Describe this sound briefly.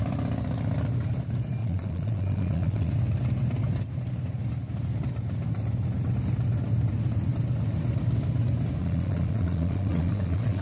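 A column of cruiser and touring motorcycles and trikes rumbling past at low speed, their engines making a steady low drone.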